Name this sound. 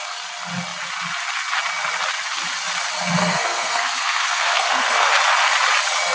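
jet boat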